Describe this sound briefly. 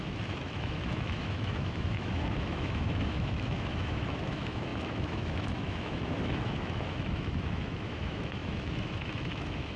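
Vehicle driving on a loose gravel road.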